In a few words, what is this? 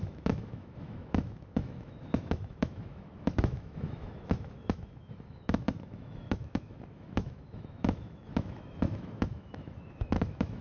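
fireworks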